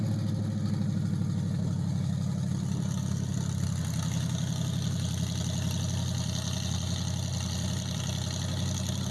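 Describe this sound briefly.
GM ZZ454 big-block V8 in a 1950 Chevy 3100 pickup, its exhaust rumbling deep and steady as the truck rolls in at low speed.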